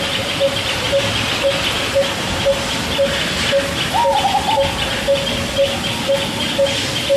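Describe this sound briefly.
Outdoor ambience.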